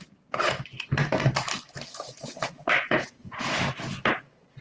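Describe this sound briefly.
Packaging of a 2016-17 Upper Deck Ultimate hockey card box being torn open by hand.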